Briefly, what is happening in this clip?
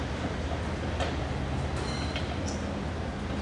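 City street ambience.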